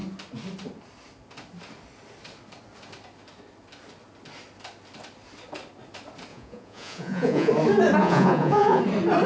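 A quiet stage with scattered small clicks and knocks. From about seven seconds in comes louder, wordless laughter and chuckling.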